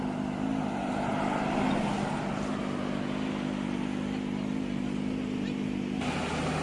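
Highway traffic: vehicle engines running with a steady hum and tyre noise. The sound changes abruptly about six seconds in, becoming duller with a deeper hum.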